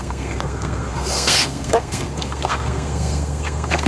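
Hands handling plastic PEX water lines and wiring in an RV underbelly: scattered small clicks and rustles, with a brief hiss about one and a half seconds in, over a steady low hum.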